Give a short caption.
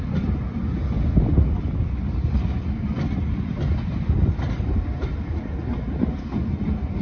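Passenger coaches of a steam-hauled train rolling past as it departs: a steady rumble of wheels on the rails, with scattered clicks as the wheels cross rail joints.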